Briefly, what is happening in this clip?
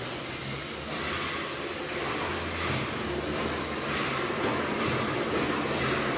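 The Hesketh colliery steam winding engine, a 500 hp twin-cylinder winder built by Worsley Mesnes of Wigan, running through a wind with a regular beat that grows a little louder.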